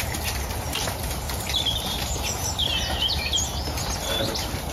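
Sheep feeding at metal troughs, heard as a few faint soft clicks and knocks over a low rumble. Small birds chirp faintly in the background from about two seconds in.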